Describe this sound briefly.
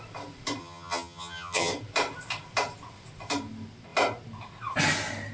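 Plastic toilet seat being pressed and rocked on the ceramic bowl to test a new rubber stop: a string of light, irregular clicks and knocks.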